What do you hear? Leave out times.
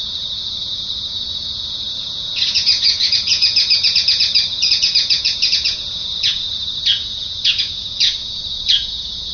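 Insects droning steadily at a high pitch.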